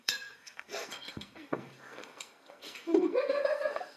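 Drinking glass clinking and knocking as it is handled on a table, with a ringing clink about a third of a second in. About three seconds in comes a short pitched vocal sound that rises in pitch.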